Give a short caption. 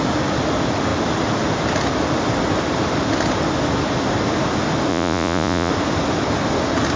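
Steady rush of water pouring over a fast-flowing river weir, loud and unbroken.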